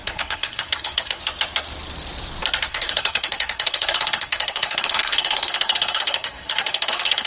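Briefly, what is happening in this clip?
Hand-cranked boat winch clicking rapidly as it is cranked under load, hauling a long aluminium mast up from horizontal to upright.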